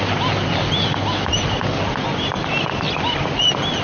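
Bird colony background: short high chirping calls repeating every half second or so, with irregular light clicks.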